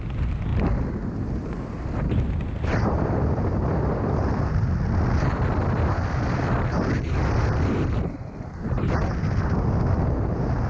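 Wind rushing and buffeting over a helmet-mounted camera's microphone during a descent under an open parachute canopy, loud and gusty, easing briefly about eight and a half seconds in.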